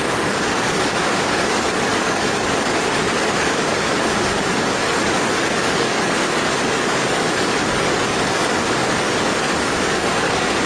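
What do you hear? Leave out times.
Steady rush of river water running over a rocky riffle, starting abruptly just after the opening.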